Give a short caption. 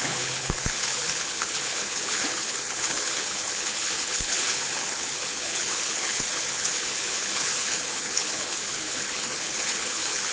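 Macaroni with vegetables and chicken chunks sizzling in a frying pan as it is stirred with a spatula, with a few short knocks along the way.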